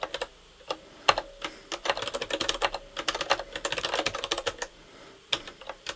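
Typing on a computer keyboard: a few scattered keystrokes, then a fast, steady run of typing for about three seconds, then a few more taps near the end.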